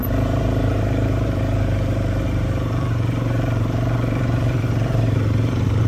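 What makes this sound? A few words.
ATV engine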